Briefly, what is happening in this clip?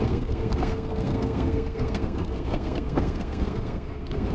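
Suzuki Jimny kei 4x4 driving slowly over a rough dirt track, heard from inside the cab. The engine hums steadily and rises in pitch a couple of times, while the body and cabin keep up frequent small knocks and rattles over the bumps.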